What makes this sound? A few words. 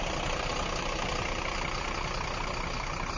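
fire truck engine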